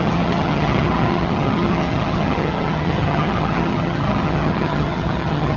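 Steady background noise with a constant low hum, unchanging throughout; no separate cutting or knocking sounds stand out.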